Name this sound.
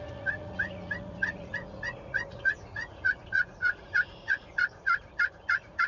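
turkey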